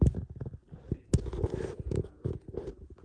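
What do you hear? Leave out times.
Phone microphone handling noise: irregular knocks, thumps and scrapes as the phone is moved and bumped.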